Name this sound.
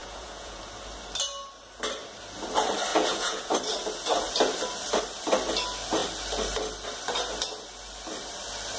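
kitchen utensils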